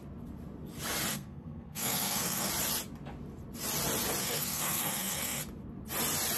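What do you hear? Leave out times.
Aerosol can of Dove Volume & Fullness dry shampoo sprayed into the hair at the roots.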